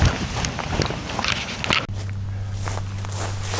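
Footsteps swishing through grass for about two seconds, ending in a sharp knock. Then the sound changes abruptly to a quieter background with a steady low hum.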